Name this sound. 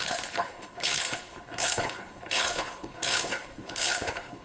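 ratchet wrench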